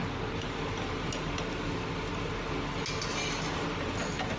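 Metal cooking utensils clicking against a frying pan a few times, the sharpest click about three seconds in, over a steady kitchen background noise.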